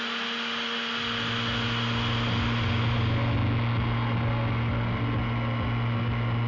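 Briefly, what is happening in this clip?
CNC milling machine cutting an aluminium waterblock backplate.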